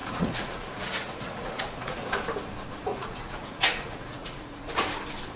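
Brunswick Model A pinsetter running through its cycle: irregular metallic clanks and knocks from the rake mechanism and cam-and-roller drive, with a sharp clack about three and a half seconds in.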